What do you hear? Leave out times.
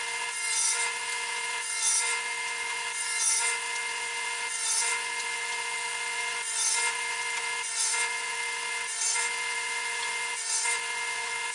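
Table saw running and crosscutting a wide hardwood board on a crosscut sled.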